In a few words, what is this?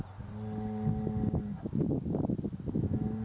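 bull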